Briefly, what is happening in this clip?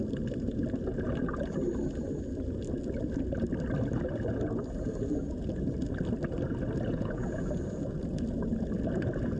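Underwater sound of water and air bubbles.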